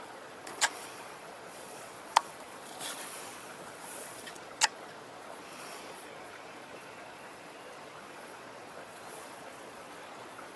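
Steady rush of a flowing stream, with three sharp clicks standing out about a half, two and four and a half seconds in.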